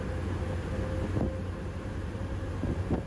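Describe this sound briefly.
Heavy truck's diesel engine and drivetrain droning inside the cab while under way, with a faint whine that rises slowly as speed builds.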